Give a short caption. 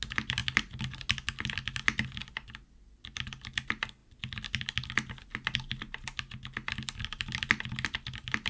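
Continuous typing on a custom LSJ Ares mechanical keyboard with Gateron Ink switches lubed with Krytox 205g0, a carbon fibre half plate, GMK Camping keycaps and a 1 mm neoprene sheet inside to dampen the sound. The keystrokes come in a steady stream.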